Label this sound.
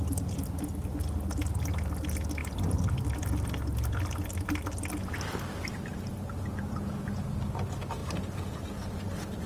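draining fuel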